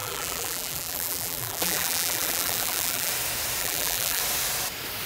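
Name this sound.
sizzling food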